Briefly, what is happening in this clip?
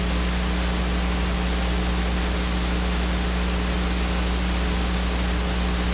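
Steady electrical hiss with a low mains hum, unchanging throughout; no voices or movement on the stage come through.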